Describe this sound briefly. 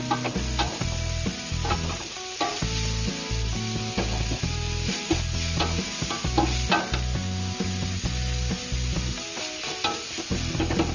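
Sliced beef, chillies, shallots and garlic sizzling in hot oil in a metal wok while being stir-fried, the metal spatula scraping and clicking against the pan many times. A steady low rumble runs underneath.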